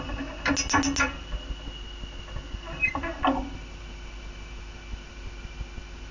Sound effects > Objects / House appliances
A stereo pair of DIY piezo contact mics taped to the top of the kettle, on a gas stove. Zoom H1.